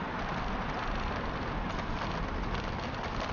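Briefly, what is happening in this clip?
Steady wind and road noise from a camera moving along the street at riding speed, with many small rattling clicks.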